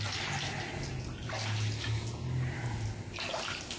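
Water sloshing and swishing in a gold pan as it is swirled to wash the light material off gold concentrates, leaving the black sand. Two stronger swishes come about one and a half seconds in and near the end, over a low steady hum.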